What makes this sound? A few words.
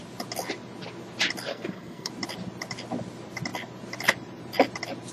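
computer mouse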